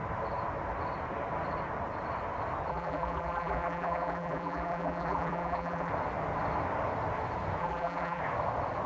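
Wind blowing steadily, a rushing noise with low gusts buffeting the microphone. A faint high chirp repeats about two or three times a second through the first half.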